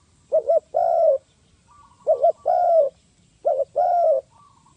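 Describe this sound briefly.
Spotted dove cooing.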